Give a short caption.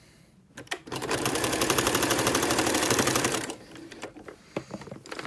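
Janome domestic sewing machine, fitted with a walking foot, stitching a short seam.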